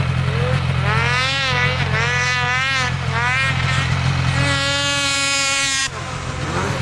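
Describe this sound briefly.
Off-road vehicle engine running steadily under way.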